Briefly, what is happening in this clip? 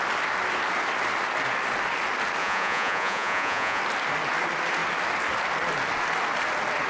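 A concert hall audience applauding steadily after a performance, a dense, unbroken clapping with no let-up.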